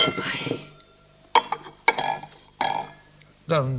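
Dinner plates clinking on a set table as a plate is handled and set down: a ringing clink at the start, then a few lighter knocks.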